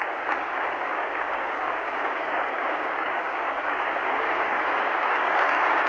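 Arena audience applauding steadily, a dense clapping that swells slightly near the end as the skaters take the ice.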